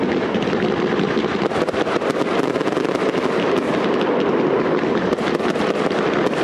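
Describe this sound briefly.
Professional fireworks display: a dense, continuous stream of shell bursts and crackling.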